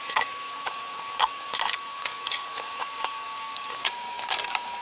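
Light clicks and taps from hands handling a small metal IR flashlight, foam tape and a webcam: a handful of sharp, short clicks at uneven intervals, the loudest about four and a half seconds in.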